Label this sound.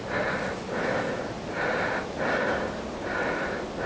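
breathing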